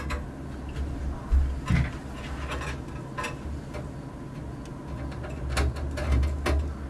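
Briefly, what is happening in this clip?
Scattered light clicks, taps and rustles of hands handling computer cables and reaching into a cardboard parts box.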